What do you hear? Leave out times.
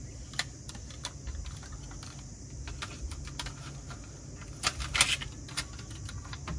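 Irregular clicks and taps of a plastic toy car-carrier truck and a die-cast toy taxi being handled as its ramp is lowered and the car taken off.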